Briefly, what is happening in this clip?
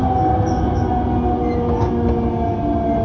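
Toshiba GTO-thyristor VVVF inverter of a Hankyu 8000 series train whining, several tones gliding slowly down in pitch as the train slows, over a steady low rumble of the running train.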